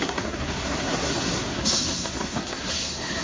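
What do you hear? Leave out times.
CSX mixed freight train rolling past at close range: steel wheels clacking over the rail joints over a steady low rumble. Brief high-pitched wheel squeals come in the later part.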